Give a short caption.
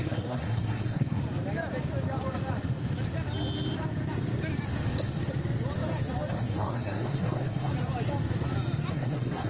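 Motorcycle engines running under a crowd of men's overlapping voices.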